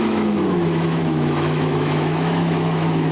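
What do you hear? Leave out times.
Lifted mud truck's engine revving hard without a break, its pitch repeatedly rising and falling as it churns through deep mud, with mud spraying off the tyres.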